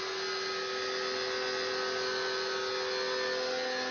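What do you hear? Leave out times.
Electric pressure washer running steadily, with a steady motor whine over the hiss of the water jet as it sprays a car.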